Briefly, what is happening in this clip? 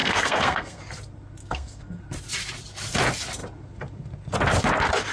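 Paper pages of a Tamiya model-kit instruction booklet being turned and smoothed by hand: three bursts of rustling, sliding paper with short pauses between.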